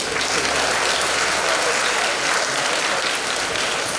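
Audience applauding: many people clapping, which starts suddenly and holds steady.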